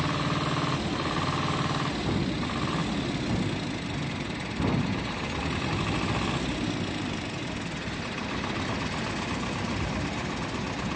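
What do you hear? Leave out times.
Diesel engine of a heavy-haul truck running steadily as its multi-axle low-loader trailer, carrying a train car, is moved.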